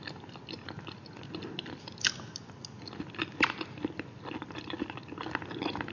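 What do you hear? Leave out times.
Close-miked eating sounds: steady chewing with wet mouth sounds, crunches and sharp clicks.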